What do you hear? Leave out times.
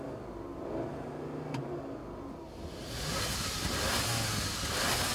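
2015 Audi A3's 1.8-liter turbocharged four-cylinder engine revving while parked.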